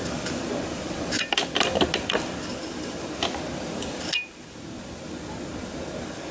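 Craft knife scraping and nicking at a small white carved figurine: a cluster of sharp clicks and scratches around one and a half seconds in and one louder click a little past the middle, over a steady room hiss.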